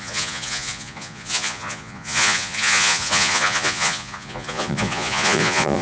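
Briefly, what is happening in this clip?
Clear plastic LEGO parts bags crinkling as they are handled and shaken out, with small plastic bricks clicking and clattering into a tray.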